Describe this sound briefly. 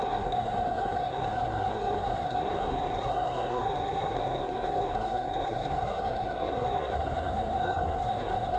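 EGO CS1800 battery-powered chainsaw running at a steady high whine as its chain cuts through a large tree trunk.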